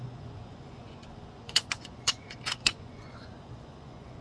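Five light, sharp metallic clicks within about a second, near the middle: the cocking action of an FX Panthera PCP air rifle being worked to chamber the next pellet between shots.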